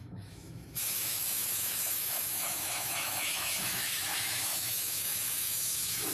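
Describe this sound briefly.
Steam-cleaning gun blasting steam onto a car's bodywork in a steady, loud hiss.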